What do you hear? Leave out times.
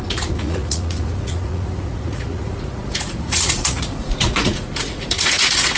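Plastic cello wrapper of a trading-card pack crinkling and tearing as the pack is pulled from its cardboard box and opened, in scattered rustles and clicks.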